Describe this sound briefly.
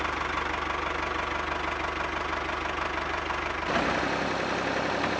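Small geared electric motor of a miniature DIY model tractor whirring steadily as it tows a loaded trolley.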